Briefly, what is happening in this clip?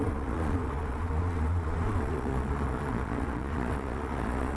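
Wind buffeting the microphone: a loud, uneven low rumble with a steady low hum underneath.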